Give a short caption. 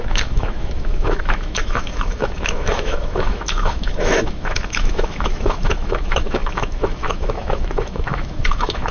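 Close-miked mouth sounds of eating jjajangmyeon.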